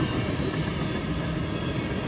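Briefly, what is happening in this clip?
Empty freight cars of a train rolling past at speed: a steady rumble of steel wheels on rail that does not let up.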